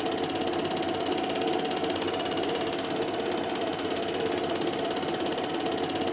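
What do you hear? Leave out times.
Film projector running a reel, giving an even mechanical clatter over a steady whir that does not change, with no soundtrack from the film.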